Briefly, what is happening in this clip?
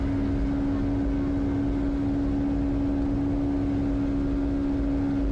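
Boeing 757-200's jet engines running, heard from inside the cabin: a loud, steady drone with a strong low hum and a rumble beneath.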